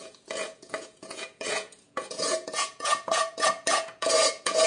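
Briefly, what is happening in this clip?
Dried milk being scraped out of a stainless-steel pot, a run of scraping strokes that make the pot ring.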